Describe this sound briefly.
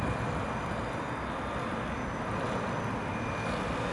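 Wind rumbling on the microphone, with the faint steady whine of the model rescue boat's twin motors as it tows a stranded model boat.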